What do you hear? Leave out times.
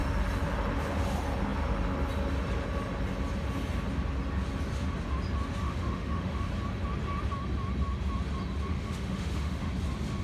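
Freight train with Norfolk Southern and BNSF diesel locomotives in the lead, approaching and passing.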